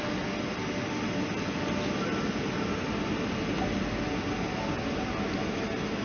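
Steady cabin noise inside a Boeing 737-400 descending on approach to land: the hum of its CFM56-3 engines and the rush of air over the fuselage, heard from a window seat.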